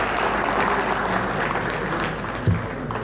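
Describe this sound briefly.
Audience applause.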